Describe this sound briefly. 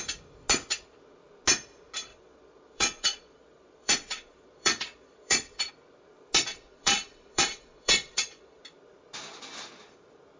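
Hand hammer striking steel on an anvil, forging a tomahawk head, each blow ringing sharply. Five blows come first.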